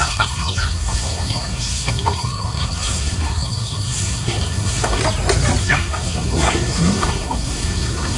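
Chickens clucking faintly, with a few scattered clicks or knocks and a low steady background rumble.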